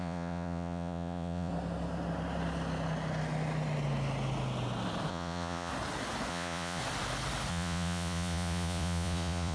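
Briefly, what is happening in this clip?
Jet boat running at speed as it passes close by, with the hiss of its spray growing louder.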